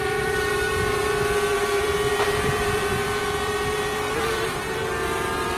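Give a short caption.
Small quadcopter drone hovering.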